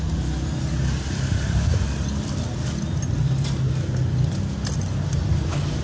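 Steady low rumble of a Toyota Land Cruiser's engine idling, heard from inside the cabin, with scattered light clicks and rustles as the interior controls are handled.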